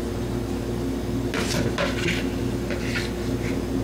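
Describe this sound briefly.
Chunks of root vegetables dropped into broth in a pressure cooker's inner pot.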